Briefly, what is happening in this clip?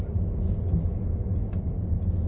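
Steady low rumble of a Mercedes C300T estate car heard from inside the cabin while driving slowly through town, engine and tyre noise together.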